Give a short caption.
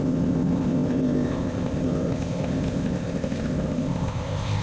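KTM 300 XC-W's two-stroke single-cylinder engine under way on a dirt trail.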